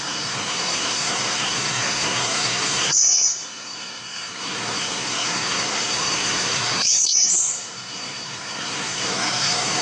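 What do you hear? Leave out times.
A caged songbird giving about seven loud, short bursts of rapid high notes at irregular intervals, over the steady hiss of running tap water played to it as 'therapy'.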